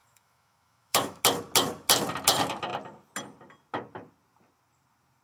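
Sharp metallic clanking and banging on a metal chandelier as a stuck end cap is worked loose: a quick run of about eight strikes starting about half a second in, then a few more spaced out before it stops.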